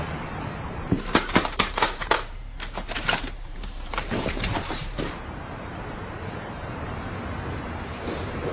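Plastic CD jewel cases clacking against each other as a hand flips through a stack of CDs: a quick, uneven run of sharp clicks lasting about four seconds, then steady background noise.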